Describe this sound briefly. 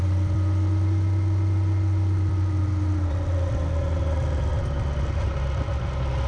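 A vehicle engine running continuously under way, with its pitch slowly falling and rising a few times as the speed changes.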